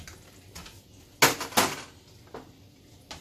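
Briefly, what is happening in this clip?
Cooked crab and lobster shells clattering against a wire skimmer, an aluminium stockpot and a foil pan with a wire rack as the boiled seafood is lifted out: a steady run of light clicks and knocks, with a few longer, louder rattles.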